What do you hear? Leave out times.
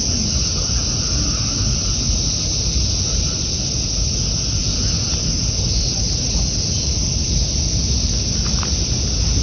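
Steady, high-pitched insect chorus droning outdoors.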